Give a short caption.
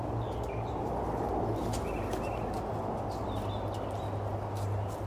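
Steady hum of honeybees around an opened hive box, with small birds chirping now and then in the background.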